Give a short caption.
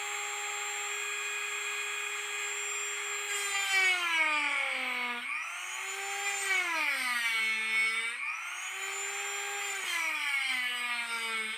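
Dremel rotary tool on an extension, with a 1-inch cutoff wheel, cutting 1/8-inch smoked plexiglass.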